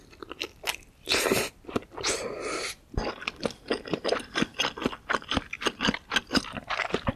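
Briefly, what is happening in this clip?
Close-miked chewing of soft, broth-soaked spicy fish cake: a steady run of short, wet mouth clicks.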